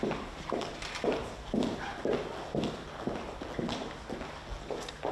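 Footsteps on a hard marble floor: sharp heel clicks about two a second, thinning out and stopping toward the end as the walkers come to a halt.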